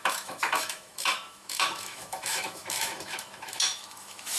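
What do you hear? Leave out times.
Irregular metallic clicks and clinks of tools and steel parts as a brake caliper mounting bracket is bolted back onto a car's rear hub carrier.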